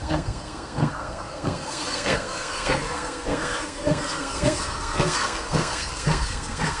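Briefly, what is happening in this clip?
Steam tank locomotive pulling away with its coaches.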